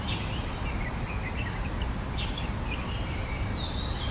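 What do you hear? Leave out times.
Many birds chirping and calling in quick, irregular bursts, over a steady low background rumble.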